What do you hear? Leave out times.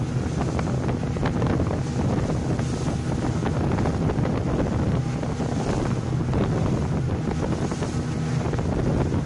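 Motorboat running steadily at speed, its engine hum mixed with water rushing along the hull and wind buffeting the microphone.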